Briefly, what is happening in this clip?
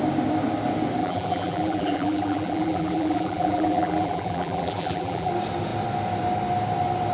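Wood-pellet heater's electric fan running: a steady whirring hum with a constant whine and a lower tone that wavers in pitch. A few brief knocks.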